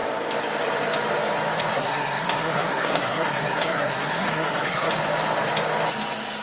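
Old belt-driven woodworking machine running: a flat drive belt turning over cast-iron pulleys with a steady mechanical hum and a light tick about twice a second. The sound grows brighter about five and a half seconds in.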